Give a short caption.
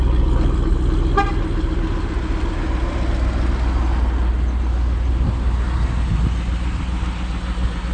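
Holden Commodore's 6.2-litre LS3 V8 idling with a steady, deep rumble.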